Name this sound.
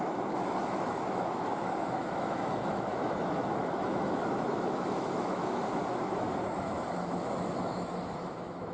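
electric train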